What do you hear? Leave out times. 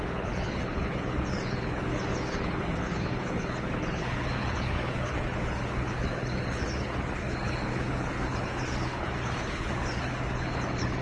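Outdoor ambience: a steady low engine drone with small birds chirping over it again and again.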